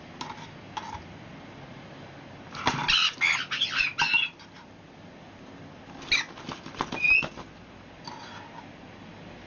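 Young caique parrots giving begging squawks and chirps while being spoon-fed, in two quick bursts about two and a half seconds in and again about six seconds in, with a few faint clicks before them.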